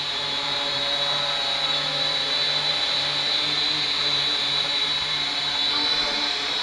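Small quadcopter drone hovering, its electric motors and propellers giving a steady high whine over a lower hum, the hum briefly pulsing midway.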